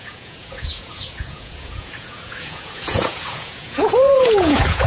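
A snakehead fish splashing and thrashing at the water's surface as it is reeled in to the bank, starting a little past halfway. Over the splashing comes one short call that rises and falls in pitch.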